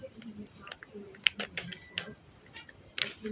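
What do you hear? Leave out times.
A plastic 3x3 puzzle cube being turned by hand: faint, irregular clicks and clacks as its layers are twisted.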